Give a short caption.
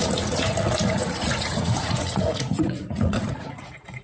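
Tap water running into a stainless steel sink.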